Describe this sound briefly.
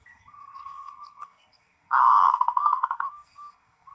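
Zebra doves (perkutut) cooing.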